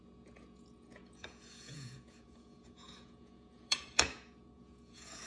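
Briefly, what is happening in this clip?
Eating with the hands from a plate.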